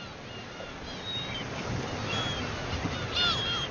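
Sea surf washing steadily with gulls calling over it, the calls growing louder in the second half, with one loud call near the end.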